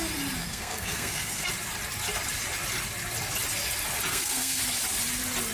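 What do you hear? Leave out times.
Water splashing and running over a wet concrete floor as water is poured from a metal pot over seated people.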